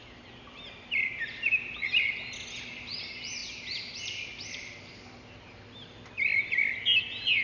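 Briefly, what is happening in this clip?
Small birds singing: bursts of quick, high chirping phrases.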